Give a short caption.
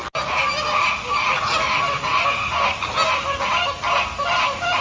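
A flock of American flamingos honking.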